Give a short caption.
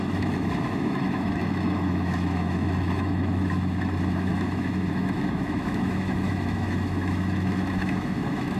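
Kubota DC70 Plus rice combine harvester running while it cuts and threshes standing rice: a steady diesel engine drone over the whir of the threshing machinery, its low hum rising and falling slightly.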